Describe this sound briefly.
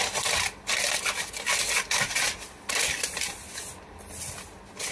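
Shiny red wrapping paper crinkling and rustling in irregular bursts as it is handled and pressed inside a cardboard box.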